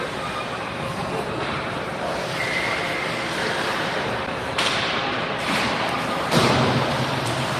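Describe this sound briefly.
Ice hockey rink ambience during play: spectators chattering over a faint steady hum, with several thuds.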